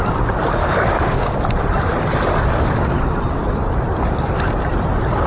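Steady rushing noise of a swollen, fast-running river against a rocky bank.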